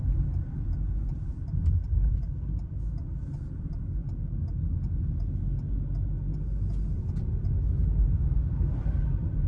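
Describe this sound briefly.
Steady low rumble of road and engine noise inside a moving road vehicle.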